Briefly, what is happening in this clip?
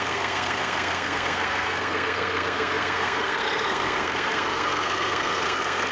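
Caterpillar 3406 inline-six diesel engine in a 1976 International 2070 truck idling steadily.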